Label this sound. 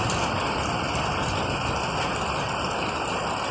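rain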